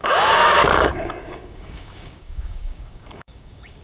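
Cordless drill briefly driving a screw into aluminum wiggle wire track: one short run of about a second, the motor whine rising as it spins up, then stopping.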